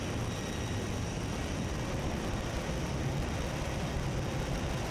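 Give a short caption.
Steady noise of a C-17 Globemaster's four turbofan engines and the slipstream rushing past the open paratroop door, heard inside the cargo hold.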